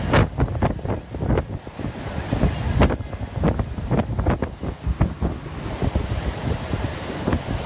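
Wind buffeting the phone's microphone in irregular gusts on the deck of a moving ship, over the rushing of the ship's churning wake.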